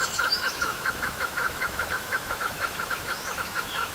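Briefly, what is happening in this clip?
Chukar partridge calling.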